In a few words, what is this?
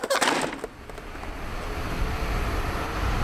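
skateboard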